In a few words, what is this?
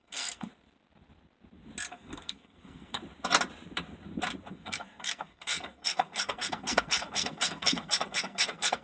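ratchet wrench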